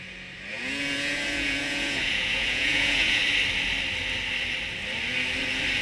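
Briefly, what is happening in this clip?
A 2006 Polaris RMK 600HO snowmobile's two-stroke twin engine running at a steady low throttle.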